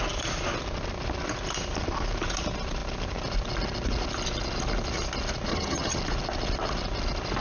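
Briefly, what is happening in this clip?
Scattered small plastic clicks and rattles as the fuel-injector harness connectors are squeezed and popped off a motorcycle throttle body, with the parts knocking against a plastic tub.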